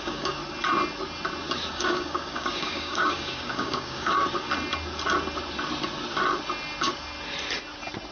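Hand-cranked wooden automaton's mechanism clicking as its wire crank handle is turned: a run of irregular clicks, about two a second, that stops about seven seconds in.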